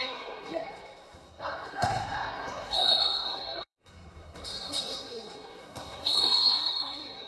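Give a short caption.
A basketball bouncing on an indoor court during a game, among many voices, all echoing in a large gym.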